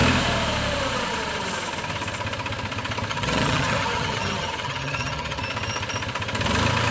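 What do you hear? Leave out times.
Diesel farm tractor engine running with a clattering beat, revved up and let down several times as its hydraulics tip a loaded trolley, with a few sharp knocks as the load shifts and clods drop.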